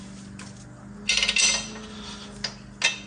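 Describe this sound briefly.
Metal clinks and taps of bolts against the steel ball joint and upper control arm as they are lined up and fitted.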